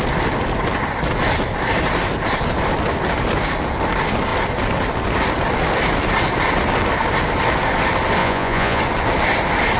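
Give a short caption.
Express passenger train running at about 130 km/h: steady rumble and rushing air with rail clatter.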